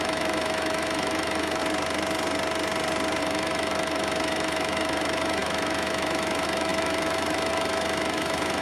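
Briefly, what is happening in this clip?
Cine film projector running steadily: a constant mechanical whirr with a held steady tone, unchanging throughout.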